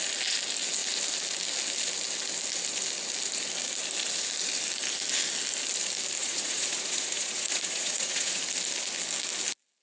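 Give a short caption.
Small pieces of bacon frying in a tiny cast iron skillet greased with cooking spray.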